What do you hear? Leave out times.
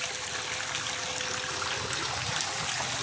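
Steady running water: a pipe trickling and pouring into a stone basin.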